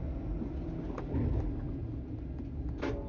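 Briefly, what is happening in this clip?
Helsinki tram running along its track, a steady rumble with a faint motor hum. Sharp clicks and knocks come now and then.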